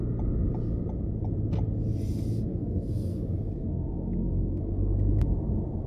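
Steady low rumble of a car's engine and tyres heard from inside the cabin while driving slowly, with two short hissy swells in the middle and a few faint ticks; the low hum fades near the end.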